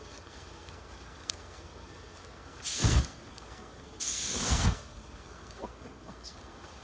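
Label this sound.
aerosol spray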